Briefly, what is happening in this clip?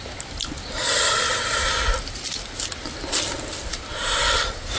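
Close-up eating sounds: small clicks of chewing and picking at roasted rat meat.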